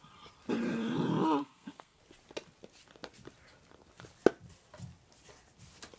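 Adult Shiba Inu growling and snarling once for about a second, a warning to a puppy trying to get at her chew, rising in pitch at the end. Scattered small clicks and taps follow, one sharp click about halfway through.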